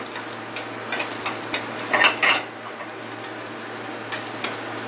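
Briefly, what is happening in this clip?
Egg, potato and onion omelette mixture sizzling in a hot oiled iron frying pan on high heat as it sets, with irregular scrapes and taps of a turner against the pan while the omelette is pushed into shape.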